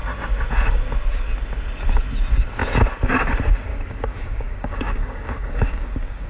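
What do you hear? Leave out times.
Wind noise from the airflow of a tandem paraglider in flight, rumbling on the pole-held camera's microphone, with gusty surges and a couple of sharp knocks.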